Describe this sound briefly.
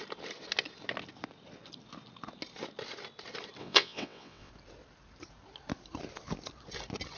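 Close-miked chewing of biscuit pieces soaked in a red paste.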